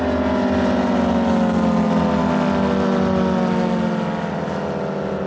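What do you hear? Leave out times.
Moki four-stroke radial engine of a large-scale RC North American AT-6 Texan model flying past.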